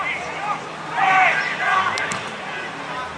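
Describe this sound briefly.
Distant voices calling out across an open football ground.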